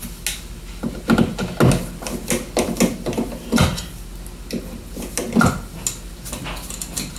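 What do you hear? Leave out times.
Screwdriver and hands working the metal mounting strap and screws of an old rotary dimmer switch: scattered small metallic clicks and scrapes.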